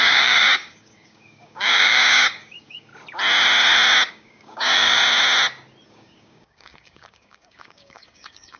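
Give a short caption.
Hedgehog sounds: a few short high chirps.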